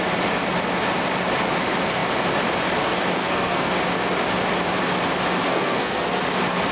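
Perfect Engineering high-production textile carding machine running at speed: a steady, even mechanical rushing noise with a low hum underneath.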